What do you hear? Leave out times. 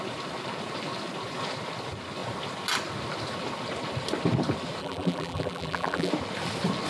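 Shrimp and mushrooms sizzling and bubbling in oil in a small pan over a stove, a dense crackle over a steady hiss.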